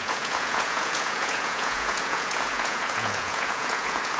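A crowd applauding steadily, dense clapping from many hands.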